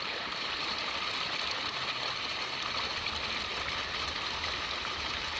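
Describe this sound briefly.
Steady rushing background noise, even throughout, with no distinct events.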